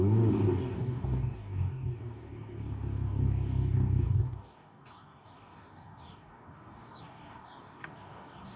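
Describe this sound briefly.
A 2012 Ford Mustang V6 heard at its quad exhaust tips through Flowmaster Super 10 mufflers.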